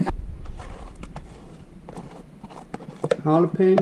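Scattered light clicks and taps of a metal spoon against a plastic blender jar as thick honey is scraped in, followed by a man talking near the end.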